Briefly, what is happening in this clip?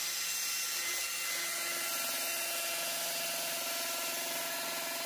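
Battery-powered Husqvarna chainsaw running and cutting into a wood block, a steady electric motor sound with the chain biting the wood.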